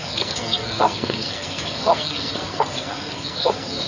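A hen clucking in short single calls about once a second, four times, over the continuous high, falling peeps of her young chicks.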